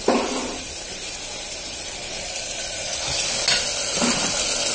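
Onions, tomatoes and green chillies sizzling steadily in mustard oil in an aluminium pressure cooker as a flat metal spatula stirs and scrapes them. About three and a half seconds in, the spatula gives one sharp clink against the pot.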